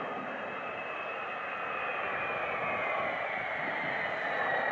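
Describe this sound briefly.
Avro Vulcan XH558's four Rolls-Royce Olympus jet engines as the bomber flies past: a steady rush of jet noise.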